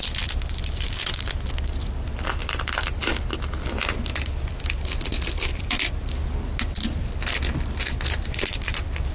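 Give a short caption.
Fingertips peeling the shell off a brown boiled egg: a dense run of irregular small crackles and snaps as the shell breaks away, with the papery tearing of the shell membrane.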